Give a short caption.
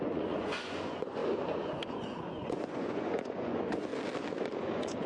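Aerial fireworks display: shells bursting in a dense, continuous barrage of bangs and crackling, easing off briefly a few times.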